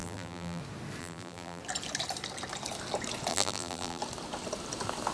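Beer poured from a bottle into a glass, with the glass filling.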